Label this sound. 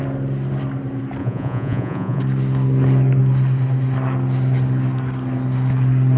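engine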